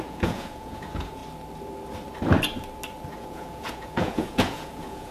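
Throw pillows tossed off a leather sofa, landing in several soft, dull thumps with a rustle of fabric. The loudest lands about halfway through, and two more come close together near the end.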